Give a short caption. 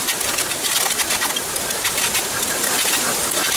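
A file in a filing guide rasping across the cutters of a chainsaw chain in short, repeated strokes, sharpening the chain by hand tooth by tooth.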